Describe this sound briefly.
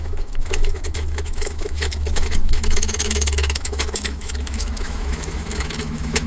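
Irregular metallic clinks and clatter of a two-piece coil spring compressor's steel hooks and threaded rods being handled and fitted onto a strut's coil spring.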